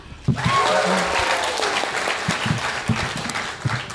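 Audience applauding, with a few voices mixed in; the clapping starts about half a second in and fades near the end.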